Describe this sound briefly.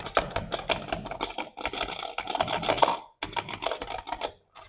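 A Tomica Hummer H2 die-cast toy car handled in the fingers.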